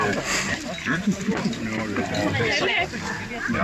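Several people's voices talking indistinctly.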